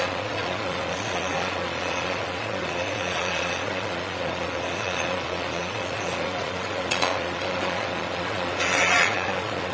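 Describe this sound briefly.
Wood lathe running with a steady hum while a hand-held turning tool cuts the spinning wooden blank.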